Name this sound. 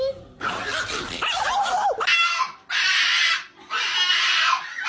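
dog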